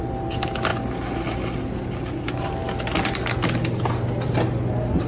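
Scattered light clicks and taps of kitchen food preparation on a counter, with a cluster of quick ones a little past the middle, over a steady low hum.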